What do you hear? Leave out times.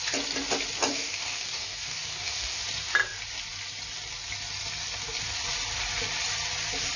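Ginger-garlic-chilli paste and cumin seeds frying in hot oil in a kadai, a steady sizzling hiss. A slotted spoon stirs it, with a few clinks.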